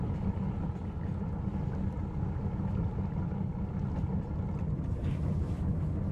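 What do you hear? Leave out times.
Tour boat's engine running steadily while under way, a low continuous rumble, with wind noise on the microphone.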